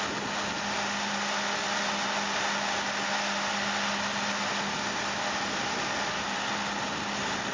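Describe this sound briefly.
Engine of the hoist lifting a boat out of the water, running steadily with a constant hum.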